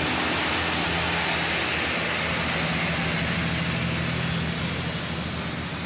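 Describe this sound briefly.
Diesel light trucks passing close by through a bend, engines running with tyre and road noise.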